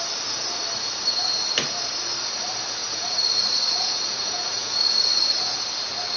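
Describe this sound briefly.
Night chorus of autumn insects (crickets, bell crickets, pine crickets and Mecopoda katydids) in a steady high ringing trill that swells now and then.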